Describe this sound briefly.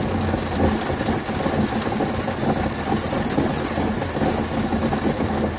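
Heavy rain pattering densely and steadily on a car's roof and windows, heard from inside the car.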